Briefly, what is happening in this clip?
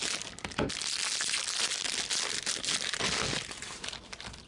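Foil wrappers of 2022 Bowman Jumbo baseball card packs crinkling and tearing as packs are ripped open and the cards handled.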